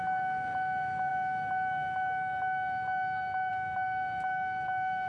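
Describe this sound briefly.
Railway level-crossing warning alarm sounding continuously: one steady high tone with a slight regular pulse, signalling that the barrier is down for an approaching train. Motorbike engines idle underneath.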